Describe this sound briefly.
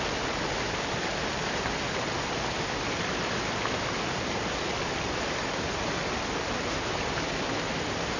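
Waterfall rushing steadily.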